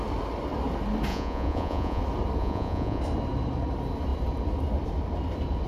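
Steady low rumble of a double-decker bus's engine and road noise, heard from inside the cabin, with a couple of faint ticks.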